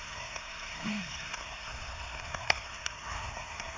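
Wind and wet-road noise from a bicycle riding in the rain: a steady hiss with a low rumble, broken by a few sharp clicks.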